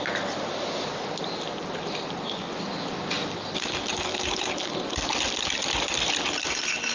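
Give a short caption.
Wire whisk beating a soft creamed butter mixture in a glass bowl.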